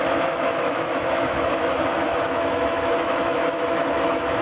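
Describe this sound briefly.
Cincinnati No. 2 horizontal milling machine running with its table under power feed to the right: a steady whine of motor and gearing, two held tones over an even mechanical hum.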